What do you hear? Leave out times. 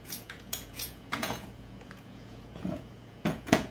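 Metal kitchen utensils (a peeler, knife and spoon) knocking and scraping against a plastic cutting board and a halved butternut squash as the seeds are scooped out: a run of irregular clicks and knocks.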